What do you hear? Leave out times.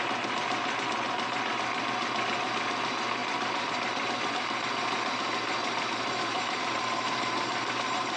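Metal lathe running steadily with a whine, its tool bit cutting a metal pulley blank held in the chuck.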